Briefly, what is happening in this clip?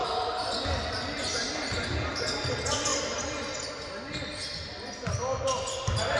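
A basketball being bounced repeatedly on an indoor court during a game, with voices over it.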